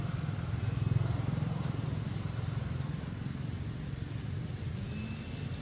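Steady low rumble, loudest about a second in, with a faint low hum joining near the end.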